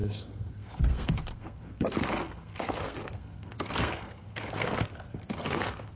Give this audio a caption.
Sound effects > Natural elements and explosions
Walking in water
Splish sploosh water sound :D